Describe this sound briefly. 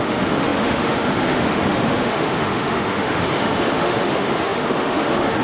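Steady rushing wind noise.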